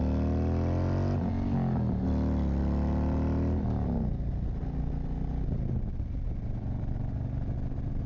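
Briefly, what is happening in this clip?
Harley-Davidson V-twin motorcycle engine running while riding, heard from the rider's seat.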